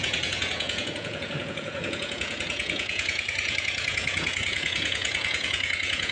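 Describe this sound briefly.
JCB 3DX backhoe loader's diesel engine running with a rapid clatter.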